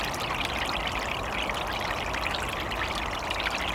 Esher, UK - Black Pond
Recording using Zoom 5, Rode NTG2 - microphone facing the ground